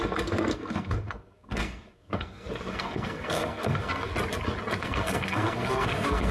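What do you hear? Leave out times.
Plastic salad spinner: the basket and lid knock into place.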